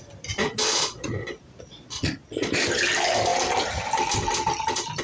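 A metal spoon clicks a few times against a bowl, then, from about three seconds in, boiled orange-peel water is poured from the bowl into a drinking glass with a steady trickling.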